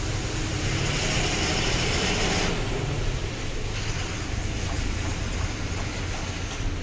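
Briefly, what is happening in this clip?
Lorry engine running steadily with a low rumble and vehicle noise.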